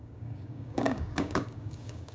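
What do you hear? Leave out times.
Clear plastic food containers with snap-lock lids being handled: irregular sharp clicks and knocks of plastic on plastic.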